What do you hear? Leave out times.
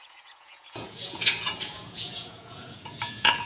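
Thin sheet-metal pieces clinking and rattling as they are handled, with several sharp metallic clinks.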